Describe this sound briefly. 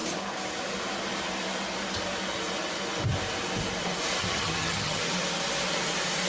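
Kitchen sink faucet turned on, water running steadily into the sink.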